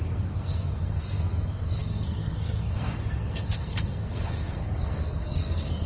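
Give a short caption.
Outdoor ambience.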